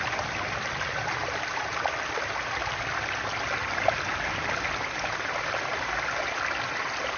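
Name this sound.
stream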